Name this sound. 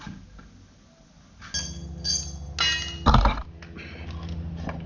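power tool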